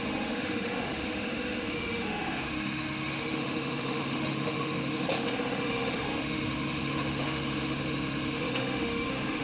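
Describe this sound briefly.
Mini excavator's diesel engine running steadily, with three sharp knocks.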